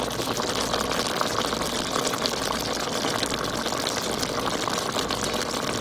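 Shell-on shrimp in a butter, garlic and lemon sauce simmering in a pan: a steady bubbling with many small pops and crackles as the sauce cooks down.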